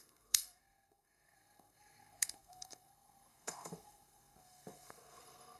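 A fluid lighter is struck, giving two sharp clicks close together, then soft puffs and draws on a tobacco pipe as the flame is held to the bowl. The pipe keeps going out, which the smoker blames on the lighter.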